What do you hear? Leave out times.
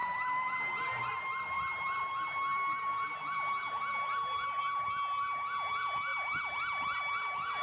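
Two vehicle sirens sounding together: one in a fast yelp.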